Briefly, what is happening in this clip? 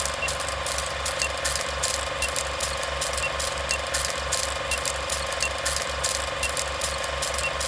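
Intro soundtrack.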